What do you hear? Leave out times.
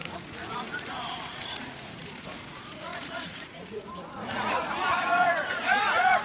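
Voices of spectators and players calling out at an outdoor soccer game.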